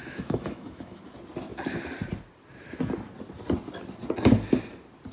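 Cardboard game-box lid being worked off a tight-fitting base: scattered soft taps and fingers on cardboard, with a couple of brief scraping rubs as the lid slides.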